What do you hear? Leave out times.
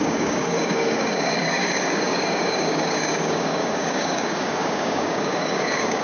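Small G-scale live-steam tram, spirit-fired with a single oscillating cylinder geared down eight to one, running slowly with a train of coaches. It makes a steady running noise from the engine and the wheels on the rails.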